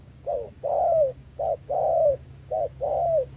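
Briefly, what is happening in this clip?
Spotted dove cooing.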